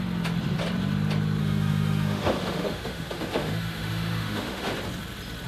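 Honda Civic Si's turbocharged 1.5-litre four-cylinder running at low revs as the car creeps up onto a trailer, the throttle eased on and off so the low hum swells and fades in stretches. A few short knocks sound through it.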